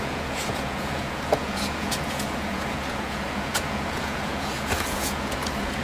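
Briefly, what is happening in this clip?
Light clicks and soft rustles of a laminated plastic challenge sheet and a faux-leather budget binder being handled on a desk, a few scattered ticks, over a steady low background hum.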